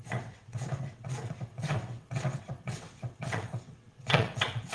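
Kitchen knife chopping an onion on a wooden cutting board: a run of irregular sharp taps on the wood, about three a second, with the loudest strokes a little after four seconds in.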